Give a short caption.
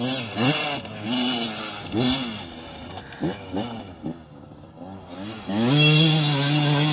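Yamaha YZ125 two-stroke dirt bike engine revving on a motocross track.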